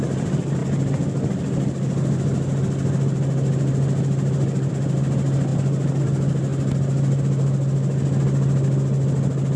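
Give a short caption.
Helicopter engine and rotor noise heard from inside the cabin in flight: a loud, steady drone with a constant low hum and a faint high whine above it.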